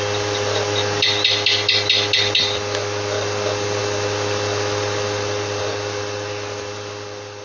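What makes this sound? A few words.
gecko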